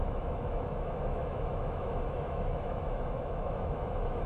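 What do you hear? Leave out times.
Passenger train running steadily, its wheels rumbling on the rails as heard from inside the carriage.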